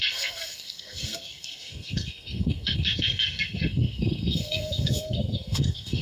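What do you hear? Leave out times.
Hands scraping and packing soil around a bamboo tube in a dug hole.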